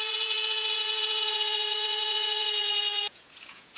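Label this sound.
power saw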